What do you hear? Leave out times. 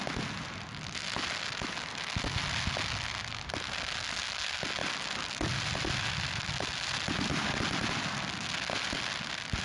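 Fireworks display: shells launching and bursting in a rapid, irregular series of sharp bangs, several close together at times.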